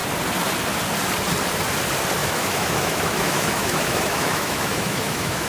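Waterfall: white water cascading down a rock face, a steady rush that holds even throughout.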